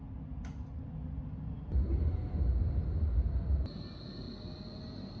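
Electric commuter train running, heard from inside a carriage: a steady low rumble with a thin high whine. The rumble grows louder abruptly at about two seconds and changes again just before four seconds.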